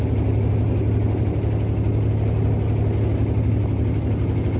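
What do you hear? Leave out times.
Engine of a wooden river boat running steadily under way, a low, even drone that does not change.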